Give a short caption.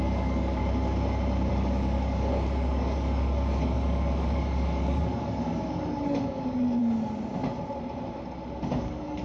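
KiHa 120 diesel railcar running.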